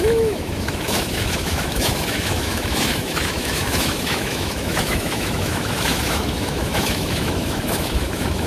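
Mitsubishi Pajero Full 4x4 driving through a shallow river: a steady rush of churned water with repeated splashes, over a low rumble and wind buffeting the microphone.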